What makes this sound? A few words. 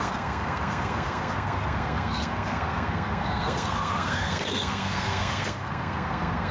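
RC car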